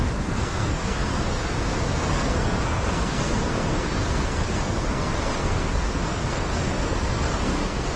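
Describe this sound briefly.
Steady wind noise buffeting a GoPro's microphone over the rush of waves and water around a windsurf board.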